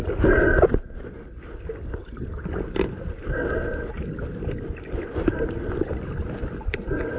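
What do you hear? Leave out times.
Wind buffeting the microphone with water rushing and splashing around the hulls of a Hobie Cat sailing catamaran under way.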